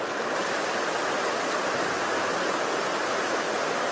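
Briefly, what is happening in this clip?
Water rushing through shallow, rocky river rapids over boulders.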